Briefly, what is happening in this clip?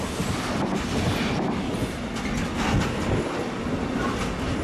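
Long freight train rolling past, its wagon wheels clicking over rail joints above a steady rumble.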